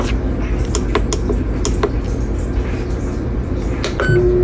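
Buttons on a Ninja multicooker's control panel clicking as they are pressed, a dozen or so times in a row. About four seconds in, the air-fryer fan starts with a steady hum, and a short high beep sounds near the end as cooking begins.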